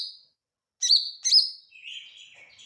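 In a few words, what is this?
leafbird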